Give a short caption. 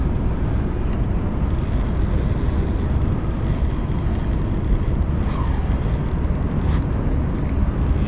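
Boat's outboard motor idling steadily in neutral, a continuous low rumble.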